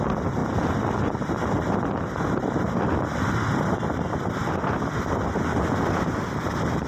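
Steady wind rushing and buffeting on the microphone of a vehicle moving at road speed, mixed with road noise.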